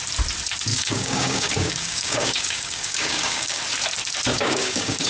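Fish-sausage pieces sizzling and crackling in hot oil in a nonstick frying pan, a steady hiss of small pops. A single louder knock comes just before the end.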